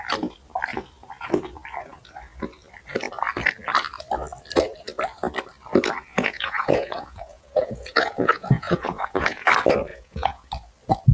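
Wet chewing and crunching of cooked broccoli, in irregular bites with no steady rhythm; the loudest crunch comes about nine and a half seconds in, and a couple of dull low thumps follow near the end.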